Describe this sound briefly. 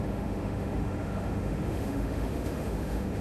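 Steady low rumble and hum of a ship's engines and machinery heard from the bridge.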